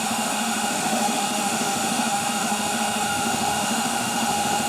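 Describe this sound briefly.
Emco Unimat SL miniature lathe running steadily, its belt-driven motor and spindle giving a constant whine while the tool bit turns a small rod to a 3-degree taper.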